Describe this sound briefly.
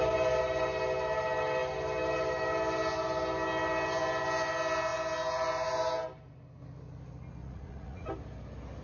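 Diesel locomotive air horn sounding a chord of several tones in long blasts over the low rumble of a freight train.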